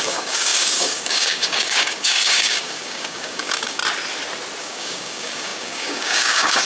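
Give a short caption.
Pages of a thick hardcover book being turned by hand, with a string of short paper swishes and rustles one after another.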